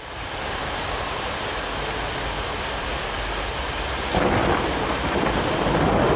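Steady rain of a thunderstorm, fading in at the start. About four seconds in, thunder breaks suddenly and rumbles on, growing louder near the end.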